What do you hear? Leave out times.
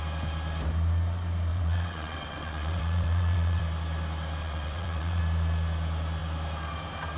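2007 GMC C4500's 8.1-litre Vortec V8 gasoline engine running steadily with the remote throttle engaged, driving the bucket boom as it moves.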